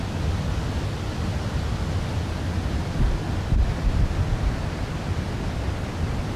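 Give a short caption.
Steady rushing hiss of a waterfall pouring into a pool.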